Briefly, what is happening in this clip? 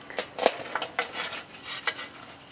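Metal tongs clattering inside a metal charcoal chimney starter as hot charcoal briquettes are rattled and picked out.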